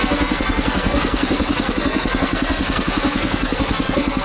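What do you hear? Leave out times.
Engine of a truck-mounted mobile circular sawmill running steadily with a fast even pulse, driving the big saw blade.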